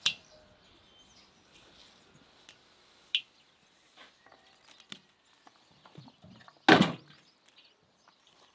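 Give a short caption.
Raw fat pieces and sliced onion dropped by hand into a cast-iron cauldron: scattered light taps and clicks.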